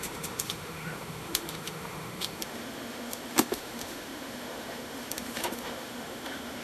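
Small scissors snipping a nail sticker sheet, with faint scattered clicks of handling the cut pieces. The sharpest click comes about three and a half seconds in.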